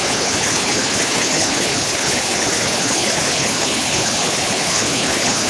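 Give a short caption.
Steady rush of a large, swollen mountain river running fast over rocks and rapids.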